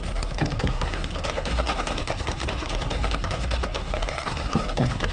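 Chocolate muffin batter being beaten fast by hand in a plastic mixing bowl: a quick, even run of clicking strokes of the utensil against the bowl, several a second. The still-lumpy batter is being beaten until creamy.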